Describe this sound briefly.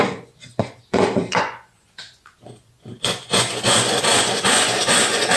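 Fine-toothed hand saw cutting across a bark-covered wooden branch.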